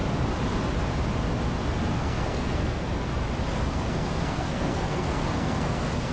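Steady low rumble of a car ferry's engines and machinery, heard from the open deck with wind on the microphone.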